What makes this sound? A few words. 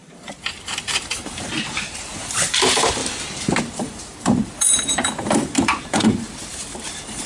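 hand tools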